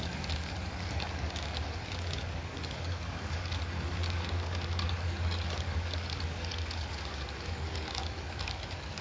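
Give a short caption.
HO scale model freight train rolling past on its track: a steady low hum with rapid clicking of the small metal wheels over the rail joints.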